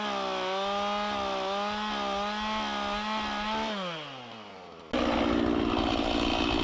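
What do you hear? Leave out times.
Stihl two-stroke chainsaw running at high revs with a wavering engine note, cutting into a hollow water oak limb.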